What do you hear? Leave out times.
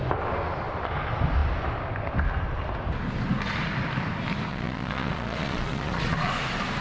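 Ice hockey play on a rink: skates scraping the ice and sticks and puck clacking, with scattered sharp knocks over a steady rink noise.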